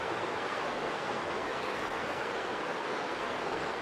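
Steady rushing of shallow river water flowing over rocks and riffles.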